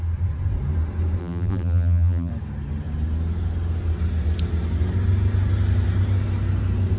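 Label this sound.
car interior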